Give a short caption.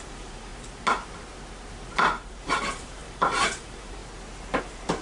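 Kitchen knife cutting the tips off garlic cloves on a wooden cutting board: about eight sharp knocks of the blade on the board at uneven intervals.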